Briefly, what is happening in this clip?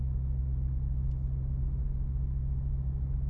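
Inside a car cruising on a highway.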